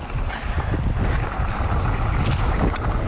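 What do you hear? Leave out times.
Wind buffeting the microphone of a helmet camera during a mountain-bike descent of a dirt singletrack, a steady low rumble, with scattered short knocks and rattles from the bike over the rough trail.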